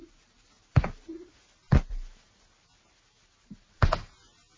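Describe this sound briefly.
Four sharp clicks close to a microphone, the last after a longer pause, with the audio cut to dead silence between them.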